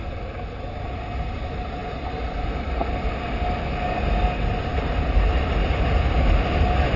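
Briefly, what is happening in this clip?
Honda XRE 300 single-cylinder motorcycle engine running under way on a dirt road, mixed with wind and road rumble.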